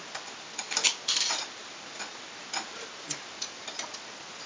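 Spoons and forks clicking and clinking faintly against glass soup bowls as two people eat, at irregular intervals, with a short hiss about one and a half seconds in.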